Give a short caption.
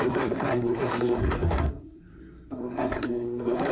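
Electric household sewing machine running, its motor hum carrying a rapid clatter of needle strokes as it zigzag-stitches through coiled cotton rope.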